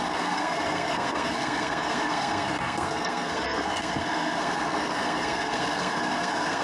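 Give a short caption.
Electric stand mixer running steadily, its beater working butter, sugar and eggs round a steel bowl into a batter. A few sharp clicks stand out over the motor.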